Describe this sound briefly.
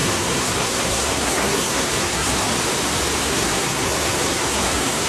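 Steady rushing of a wide waterfall spilling over a stone weir wall into a pool.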